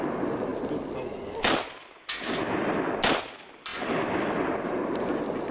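Two shots from an AR-15-style scoped rifle, each a sharp crack with a short decay. The first comes about one and a half seconds in and the second about a second and a half later. A steady hiss runs between the shots.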